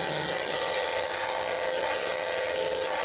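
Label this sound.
dog clippers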